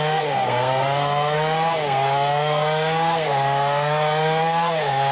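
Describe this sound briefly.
New West 707 chainsaw with a 36-inch Oregon bar ripping lengthwise through a timber.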